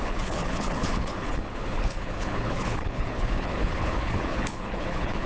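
Steady, loud rumbling background noise with scattered light clicks and rustles as a plastic board is pressed and shifted on newspaper.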